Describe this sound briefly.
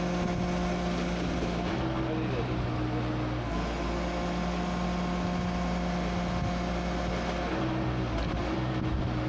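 The diesel engine of a DESEC TL 70 crawler-mounted track-laying machine running steadily as it moves along.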